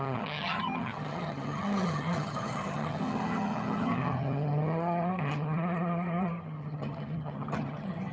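Rally car engine revving hard and dropping back again and again as the car is thrown round a tight coned course, its pitch rising with each acceleration and falling at each lift-off or gear change. There is a brief high screech about half a second in.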